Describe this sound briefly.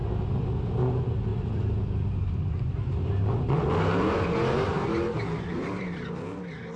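A car engine revving.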